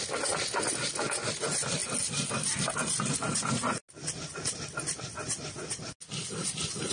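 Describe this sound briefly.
Garlic and whole spices being crushed and ground on a flat grinding stone (sil-batta) with a stone roller.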